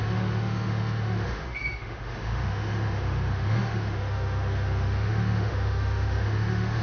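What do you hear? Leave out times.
Yale forklift engine running as it carries a pallet of stacked plastic tubs, its pitch wavering a little.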